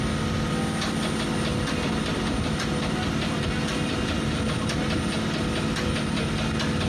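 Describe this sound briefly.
Cat AP655F asphalt paver running steadily while laying asphalt, its diesel engine and hydraulics making a constant drone.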